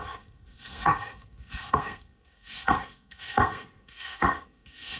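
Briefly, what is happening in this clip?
Large kitchen knife cutting cucumber into coarse chunks on a bamboo cutting board.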